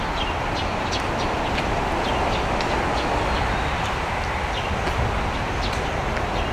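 Footsteps, as short irregular clicks, over a steady outdoor background hum.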